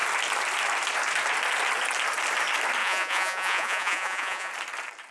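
Audience applauding at the end of a talk, a dense patter of many hands clapping that fades away near the end.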